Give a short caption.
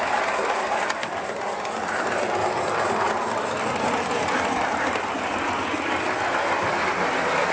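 Gas-fired live-steam model tank locomotive running on its track: a steady hiss and rush of steam, with a rapid, even ticking from the running gear.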